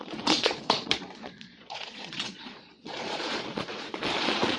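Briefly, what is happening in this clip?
Plastic wrapping and heavy packing tape on a parcel being cut with scissors and torn open in a series of short rips and snaps.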